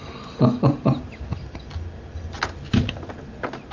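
A man laughing: three quick chuckles about half a second in, followed by a couple of faint clicks and a breath near the end.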